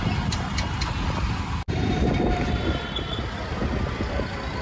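Steady rumble of road traffic and wind from riding in an open-sided cart through city traffic. The sound drops out briefly about two seconds in.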